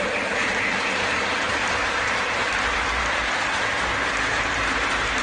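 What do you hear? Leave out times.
Model steam locomotive and tender running on the layout's track: a steady rolling clatter of wheels on the rails that continues throughout.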